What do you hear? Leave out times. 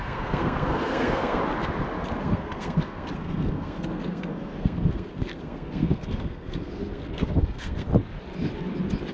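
Wind buffeting the microphone of a walking person's action camera, with footsteps on the pavement.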